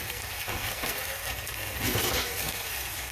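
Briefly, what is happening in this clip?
Egg frying in oil in a non-stick pan.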